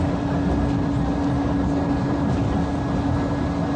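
Airport ramp noise of jet engines running at idle: a steady rumble with a constant hum.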